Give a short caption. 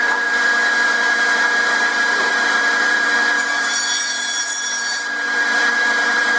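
Table saw running steadily while strips are ripped from prefinished maple plywood.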